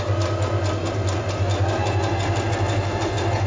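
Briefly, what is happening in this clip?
Electric domestic sewing machine running steadily, its motor humming under a rapid, even ticking of the needle as it stitches a line through folded fabric.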